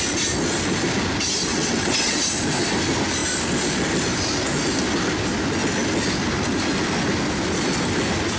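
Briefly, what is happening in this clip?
Florida East Coast Railway freight train rolling past at close range: a loud, steady rumble and clatter of steel wheels on the rails as the freight cars go by.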